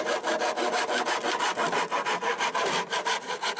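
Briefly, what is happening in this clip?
Hand saw cutting through a green-painted wooden board from a dismantled pedal boat, in quick, steady back-and-forth strokes.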